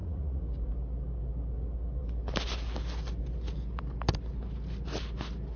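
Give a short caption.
A steady low hum runs throughout.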